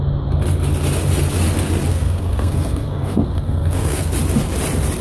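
Books being handled on a shelf: a heavy hardcover omnibus slid back into place and plastic-wrapped paperbacks rustled and pulled out, with plastic crinkling throughout and a single knock a little over three seconds in.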